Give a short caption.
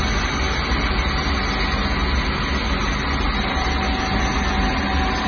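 A steady mechanical hum with hiss.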